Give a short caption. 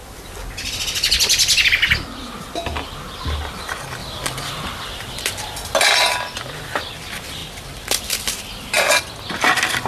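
A bird calls briefly.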